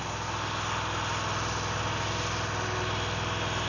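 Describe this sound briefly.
Diesel engines of a dump truck and an asphalt roller running steadily.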